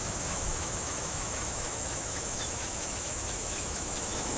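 Insects, cricket-like, chirring steadily in a high, fast, even trill.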